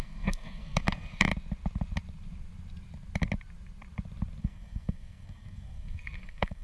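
Wind buffeting the microphone of an action camera in paragliding flight, a loud steady low rumble, with scattered sharp clicks and knocks from a hand gripping riser webbing, ropes and carabiners right beside the camera.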